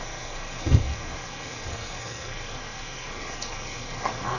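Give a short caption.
LG Inverter Direct Drive 9 kg front-loading washing machine filling for the main wash, with water hissing in through the detergent drawer.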